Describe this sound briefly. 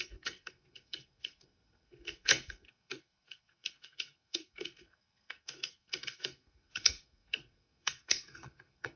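Lock-picking tools clicking and scraping in the keyway and lever pack of a Union 3G220 mortice deadlock, in uneven clusters of small metallic clicks.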